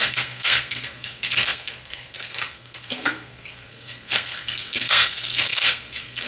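Plastic transfer tape and vinyl decal sheets crinkling and rustling as they are handled. The sound comes in short spells, loudest just after the start and again about five seconds in, with a quiet lull in between.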